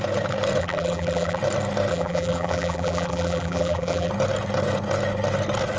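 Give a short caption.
Motorized meat grinder running with a steady hum while its auger crushes crisp wafer-roll cookies with a dense crackling crunch.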